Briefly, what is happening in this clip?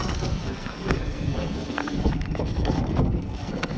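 Wind buffeting the microphone, with scattered knocks and rattles of handling aboard a fishing boat.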